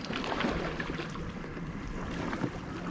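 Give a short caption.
Wind and small waves lapping on a rocky lakeshore, a steady soft wash with a few faint clicks.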